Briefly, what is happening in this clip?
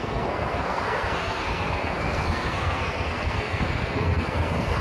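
Wind blowing across the phone's microphone: a steady rushing roar with rough, fluttering low buffeting.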